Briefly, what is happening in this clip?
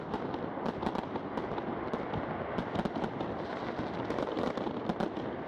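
Fireworks and firecrackers going off in a dense, continuous crackle of rapid bangs.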